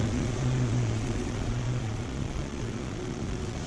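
Walk-in cold storage room's refrigeration unit running after a refrigerant recharge, now cooling again: a steady electrical hum under a rush of fan air. The hum weakens a little past halfway.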